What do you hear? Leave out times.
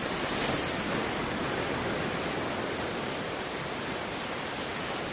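Surf breaking and washing up a sandy beach.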